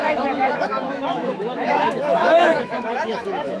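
A crowd of men talking at once: overlapping chatter with no single clear voice.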